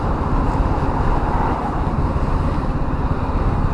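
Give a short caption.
BSA Gold Star 650's single-cylinder engine running steadily at road speed, with a steady rush of wind noise over the microphone.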